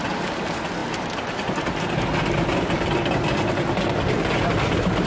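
Steady rumbling background noise with light scraping from a thin metal spatula spreading batter across a metal egg-bread griddle tray. The level builds slightly toward the end.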